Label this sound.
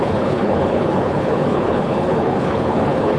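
jet engine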